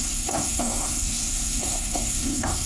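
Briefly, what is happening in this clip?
Sliced onions and garlic sizzling in hot oil in a frying pan while being stirred with a wooden spoon: a steady hiss with frequent scrapes and taps of the spoon on the pan, and a few sharper knocks. The sizzle eases off gradually.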